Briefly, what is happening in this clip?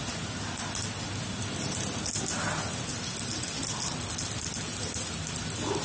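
Msemen flatbread frying in an oiled pan: faint, irregular crackles and pops of hot oil.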